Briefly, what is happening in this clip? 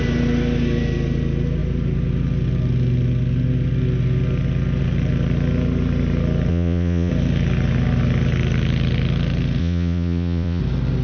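Small engine of lawn-care power equipment running steadily at working speed, with a rushing noise that swells briefly now and then.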